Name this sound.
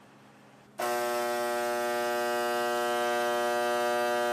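electric hum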